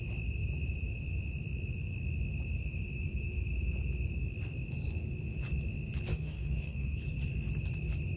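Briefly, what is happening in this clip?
Crickets trilling in one steady, unbroken high note, over a low rumble.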